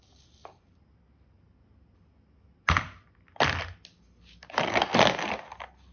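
Hard plastic knocking and clattering as plastic diamond-shaped toy capsules are put into a plastic mesh basket. There is a sharp knock about two and a half seconds in and another just under a second later, then a longer rattle of knocks about four and a half seconds in.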